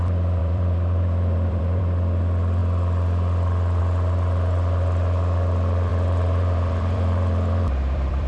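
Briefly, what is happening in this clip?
Small passenger ferry's engine running under way, a steady low drone heard from on board with water rushing along the hull.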